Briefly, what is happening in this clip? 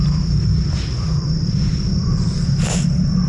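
An insect singing one steady, high-pitched note throughout, over a louder low rumble.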